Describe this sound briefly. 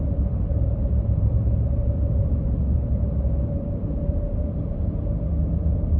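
Steady rumble of a car travelling at highway speed, with a thin steady whine that creeps slightly up in pitch.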